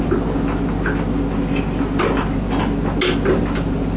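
A few faint clicks from the buckle of a retractable ratchet strap being worked by hand, the sharpest about three seconds in; the mechanism is stiff from lack of use.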